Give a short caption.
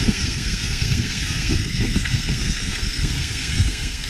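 Mountain bike rolling downhill over loose gravel and rock: a continuous rumble of knobby tyres on the trail with a steady stream of small knocks and rattles from the bike as it goes over the stones.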